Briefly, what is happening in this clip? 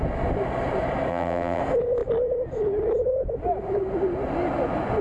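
Lada Niva (VAZ 2121) engine revving hard as its wheels spin in deep mud, the pitch wavering up and down as the revs rise and fall.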